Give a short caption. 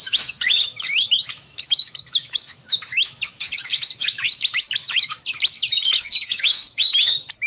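Pied fantail (sikatan kipas) lure call: a busy, noisy chatter of quick, squeaky, downward-sweeping chirps in a near-continuous stream.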